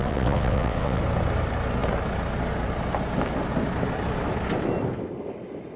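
A MAN concrete mixer truck's diesel engine and tyres on gravel as it drives through a yard: a steady, noisy rumble that fades near the end.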